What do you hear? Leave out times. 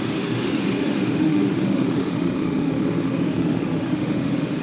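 Multi-fuel (kerosene/diesel) torpedo heater running with its burner lit.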